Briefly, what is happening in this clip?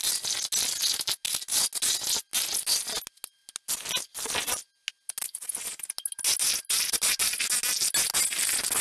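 A turning tool cutting into a spinning wooden blank on a wood lathe, throwing shavings.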